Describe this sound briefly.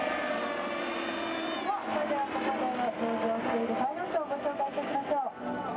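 Kawasaki OH-1 helicopter flying overhead with its rotor and turbine engines running, under the indistinct chatter of people talking nearby.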